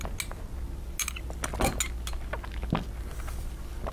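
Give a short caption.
Close-miked chewing and biting of a soft cream-filled green cake, with wet mouth sounds and scattered sharp clicks and crunches.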